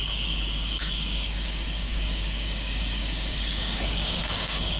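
Steady hiss with a few sharp clicks: one at the start, another about half a second in, and a short cluster near the end.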